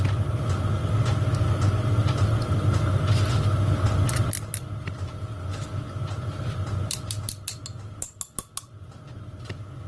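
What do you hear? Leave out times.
Small metal clicks and clinks from a spanner, nuts and pins being worked on the linkage of a miniature steam locomotive's hand pump.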